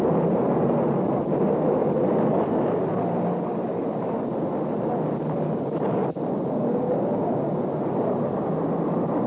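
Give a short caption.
A film soundtrack's steady, dense rumbling noise.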